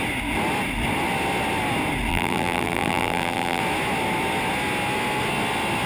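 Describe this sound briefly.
Onboard sound of a sprintcar's V8 engine running and overloading the in-car microphone, mixed with wind and rushing noise.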